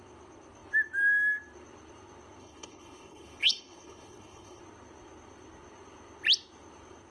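African grey parrot whistling: a short note and then a held steady note about half a second in, followed by two quick whistles that sweep sharply upward in pitch, a few seconds apart.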